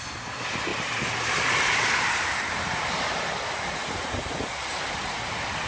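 InterCity 125 High Speed Train, led by a Class 43 diesel power car, passing through at speed: a loud, steady rush of wheels on rail and air with a low engine hum beneath, swelling about one and a half seconds in as the power car goes by and carrying on as the coaches pass.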